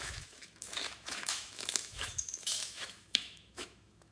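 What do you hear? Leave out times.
Hands kneading and squeezing a large mass of glossy slime mixed with beads: a run of wet crackles and sharp clicking pops.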